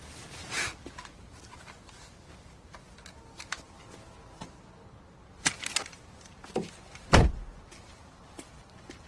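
Car interior sounds: scattered small clicks and rustles, a seatbelt buckle clicking a little past halfway, then a car door shutting with a heavy thud, the loudest sound.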